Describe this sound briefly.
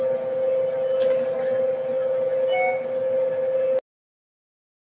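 Electric stand mixer motor running at a steady pitch with a strong hum as it mixes the challah dough ingredients.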